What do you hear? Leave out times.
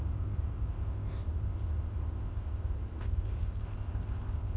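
Bus engine running and road noise heard from inside the cabin, a steady low drone with occasional rattles and knocks.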